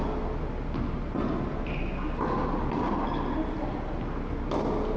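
Tennis ball struck by rackets and bouncing on an indoor hard court during a rally: a string of sharp knocks, one every half-second to a second, each echoing around the large hall.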